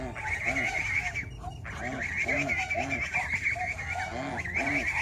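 Farmyard poultry calling: a run of short, honking calls repeated about two or three times a second, with a brief pause about a third of the way in, over steady high-pitched chirping.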